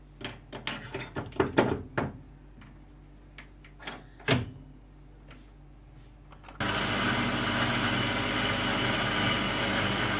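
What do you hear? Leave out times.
Clicks and knocks of a mini lathe's three-jaw chuck being turned by hand and tightened with its chuck key.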